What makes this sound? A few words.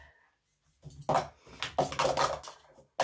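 stacking cups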